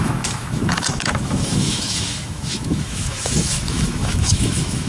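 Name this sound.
rifle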